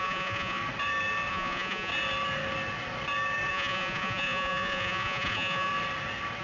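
A locomotive bell ringing steadily, one clang a little more than once a second, each stroke ringing on into the next.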